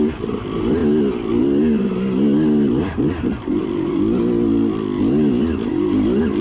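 Dirt bike engine revving up and down as the rider works the throttle, its pitch rising and falling continually, with a brief drop and quick pick-up in revs a little past two and a half seconds in.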